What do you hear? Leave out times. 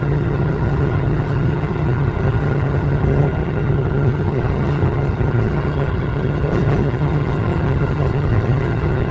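Keihan Katano Line electric commuter train running at steady speed, heard from inside the front car: a steady rumble from the wheels and running gear with a steady motor whine over it.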